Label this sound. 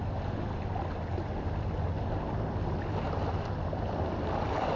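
boat engine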